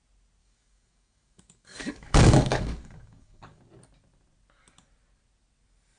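A single loud thump with a rumbling decay of about a second and a half, followed by a few light clicks.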